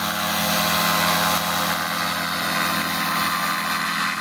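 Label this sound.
paramotor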